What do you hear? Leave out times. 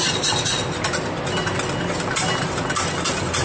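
Wire whisk beating egg, milk, sugar and cocoa powder in a glass bowl, its wires clicking rapidly against the glass.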